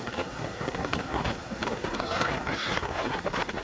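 Motorboat running at speed under tow, its engine, rushing wake water and wind buffeting the microphone blending into a loud, steady noise. About two seconds in, a person's voice gives two short calls that rise and fall in pitch.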